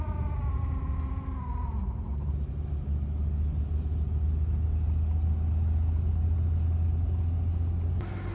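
Mazda 1800's four-cylinder engine, heard from inside the cabin, pulling the car along under acceleration. The engine note rises, then drops about one and a half seconds in at a gear change, and settles into a steady deep drone. The sound changes abruptly shortly before the end.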